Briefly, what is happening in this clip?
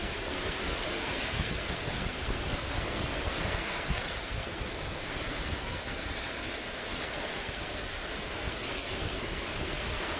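Lake waves rolling in and washing against a boulder shoreline, with wind buffeting the microphone as a steady low rumble.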